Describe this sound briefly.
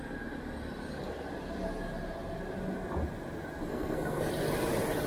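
City street traffic heard from a bicycle: car and bus engines running close by as a steady rumble.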